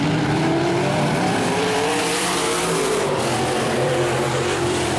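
Dirt-track race car engines running hard at speed, several pitches rising and falling as the cars go round the oval, with the hiss getting brighter for a moment about two seconds in as a car comes past.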